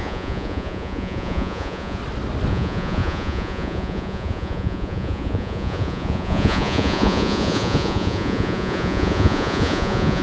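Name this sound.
ocean waves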